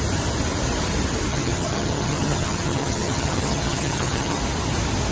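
Water rushing over the lip of a waterfall: a loud, steady, even rush with no pitch or rhythm, cut off suddenly near the end.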